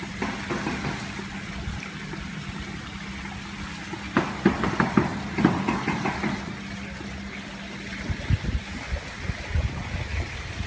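Swimming-pool water trickling and lapping, over a steady low hum that fades out about seven and a half seconds in. A cluster of sharp knocks about halfway through is the loudest part.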